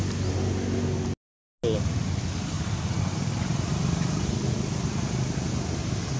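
Steady low rumble and hiss of outdoor background noise with a faint engine-like hum, cut off by a brief gap of silence about a second in, with a short squeak just after the gap.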